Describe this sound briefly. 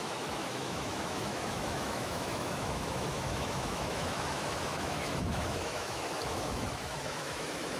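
Steady rush of water tumbling over rocks in a boulder-strewn river cascade.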